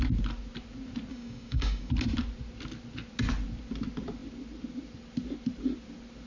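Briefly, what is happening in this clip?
Irregular clicks and taps of a computer keyboard and mouse, some with a dull thud on the desk.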